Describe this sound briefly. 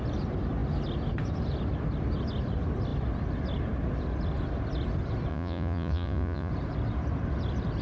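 Wind on the microphone, a steady low rumble, with faint short high chirps all through.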